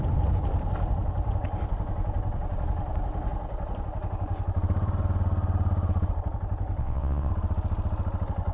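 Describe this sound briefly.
Yamaha XT660's single-cylinder four-stroke engine running steadily at low revs as the motorcycle is ridden slowly.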